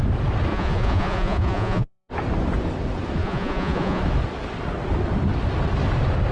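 Small waves washing onto a sandy beach, with wind rumbling on the microphone. The sound cuts out completely for a moment about one and a half seconds in.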